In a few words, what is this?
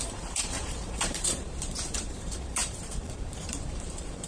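twigs snapping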